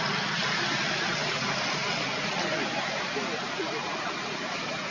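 Steady outdoor background noise: an even hiss with no distinct event, and a faint thin high tone that fades out about two seconds in.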